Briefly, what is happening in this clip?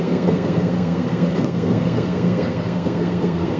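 Kintetsu 1249 series electric train running, heard from on board: steady wheel and track noise with occasional short clicks, and thin steady whines from its Hitachi GTO-VVVF inverter and traction motors.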